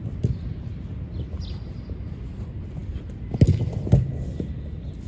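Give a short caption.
Sharp thuds of a football being struck during goalkeeper shot-stopping drills.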